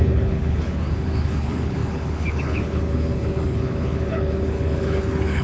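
Outdoor ambience: a steady low rumble and a faint steady hum, with a quick pair of small bird chirps three times.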